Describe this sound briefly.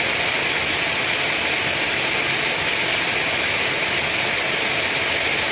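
Steady, unbroken din inside a broiler house: a high hiss from thousands of chicks peeping together, mixed with the running of the ventilation system.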